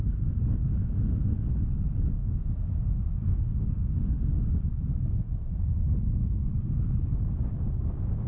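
Wind buffeting a microphone mounted on the outside of a moving car, a steady low rumble mixed with the car's tyres running on a gravel road.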